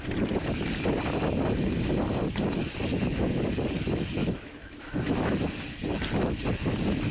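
Mountain bike rolling fast down a dirt trail: wind buffeting the camera microphone, with the tyres on dirt and the bike rattling over bumps as a steady stream of knocks and clicks. The noise drops out for about half a second a little past four seconds in.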